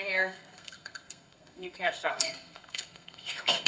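A short murmured voice sound at the start, then a few light clicks and clinks with more brief, soft voice sounds.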